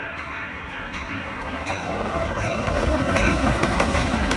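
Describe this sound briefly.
Metra commuter train passing close by.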